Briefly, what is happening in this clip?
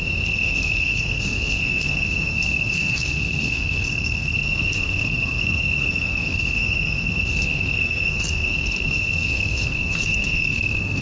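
Steady, unbroken high-pitched trilling of crickets in a night insect chorus.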